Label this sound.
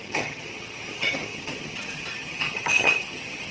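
dishes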